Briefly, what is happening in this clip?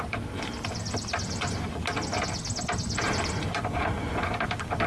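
An oil drain plug on a diesel truck's oil pan being turned out by gloved fingers, with irregular light ticks and clicks throughout.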